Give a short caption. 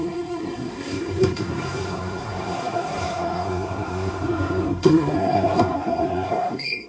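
CNY E900 embroidery machine's hoop-drive motors whining as the embroidery unit moves the hoop around the edge of the design area in an area check.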